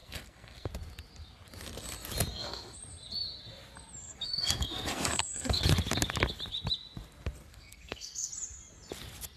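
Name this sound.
birds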